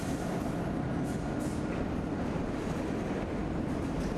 Escalator, departing and arriving trains.
I've been walking from stairs to train.
Olympus LS-11
Warszawa, Poland, 6 December 2017